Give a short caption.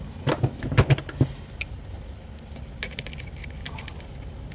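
Scattered clicks and knocks of a water heater's control circuit board being handled and turned over on a desk, with a hand tool tapping against it.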